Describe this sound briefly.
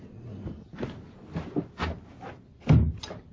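Handling noises: a string of soft knocks and rustles at uneven spacing.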